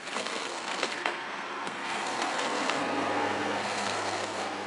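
Razor-blade scraper scraping paint overspray off a glossy car surface: a continuous rough scraping that grows somewhat louder partway through.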